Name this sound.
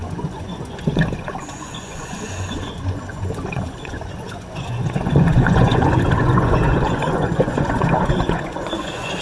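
water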